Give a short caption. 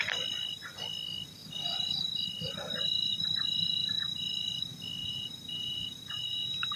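Night chorus of calling insects.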